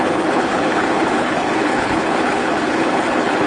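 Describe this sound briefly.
Steady, even hiss of background noise.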